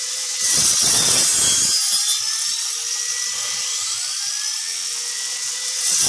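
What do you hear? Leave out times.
Angle grinder mounted in a stand, its motor whine rising as it spins up and falling as it winds down, again and again.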